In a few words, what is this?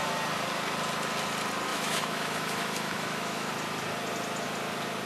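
ambient noise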